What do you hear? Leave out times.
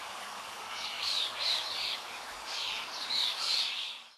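A chorus of songbirds chirping and calling over a steady background hiss.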